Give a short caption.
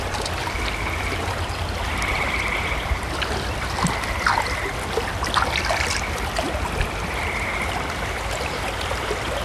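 Spring-creek water flowing and gurgling steadily.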